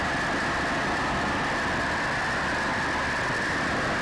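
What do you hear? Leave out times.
Steady drone of the B-25 Mitchell's two Wright R-2600 radial engines and propellers, mixed with rushing air, heard from inside the bomber's nose compartment in cruising flight. A steady high tone runs through the roar.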